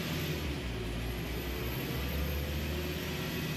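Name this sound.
bus engine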